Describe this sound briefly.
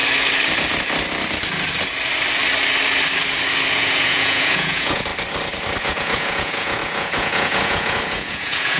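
Handheld demolition hammer breaking up reinforced concrete, a continuous rapid hammering.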